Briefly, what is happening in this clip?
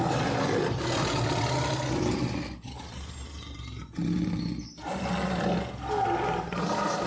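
Big cats roaring and growling in a fight.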